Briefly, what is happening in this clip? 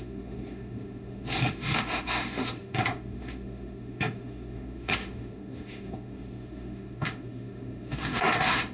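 Kitchen knife cutting raw chicken wings apart at the joint on a wooden cutting board: scattered knocks and scrapes of the blade on the board.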